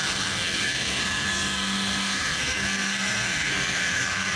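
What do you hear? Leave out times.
Electric hair clippers buzzing steadily as they cut the short hair at the nape of the neck.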